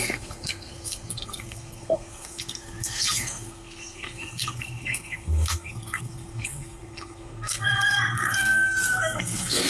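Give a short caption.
Close-up chewing and wet lip smacking: many short, sharp mouth clicks as a man eats rice and curry by hand.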